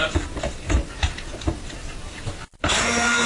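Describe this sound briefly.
Silicone spatula scraping and tapping through thick masala paste in a nonstick pan, faint and irregular.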